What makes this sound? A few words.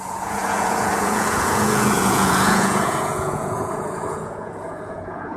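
car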